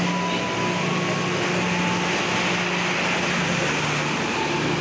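Locomotive-hauled passenger train's coaches and power car rolling past at close range: steady wheel-on-rail rolling noise with a continuous low hum.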